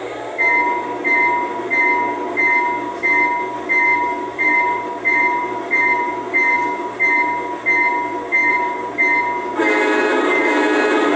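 Sound system of a USA Trains SD70 large-scale model diesel locomotive, played through its stock factory-mounted speaker: the locomotive bell rings steadily, about one and a half strikes a second. Near the end the bell gives way to a louder sustained multi-note horn blast.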